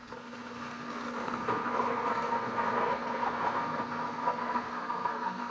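Pampered Chef cooking blender running on a custom blend, blending frozen margaritas. The motor starts low and climbs in speed and loudness over the first couple of seconds, as the blend goes from level one up toward level nine, then runs steadily with a whine.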